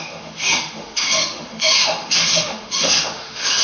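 A screwdriver turning a spring-loaded headlamp adjusting screw, with a short rasping scrape on each twist, about two a second.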